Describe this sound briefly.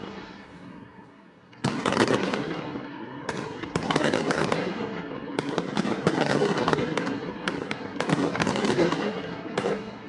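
Aerial firework shells bursting.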